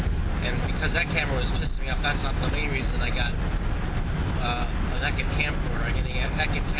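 Steady road and engine rumble inside a car cabin at freeway speed, with a voice talking over it.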